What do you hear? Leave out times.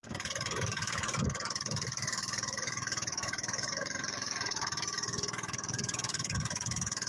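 Small fishing boat's engine running steadily under way.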